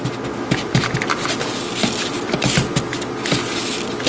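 Soft, irregular taps and rustles of a raw rib eye steak being pressed and turned in dry seasoning on a paper plate, over a faint steady hum.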